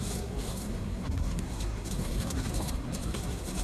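Steel knife and whetstone being handled on a wooden stone holder: light scrapes and clinks, with one short knock about a second in, over a steady low rumble.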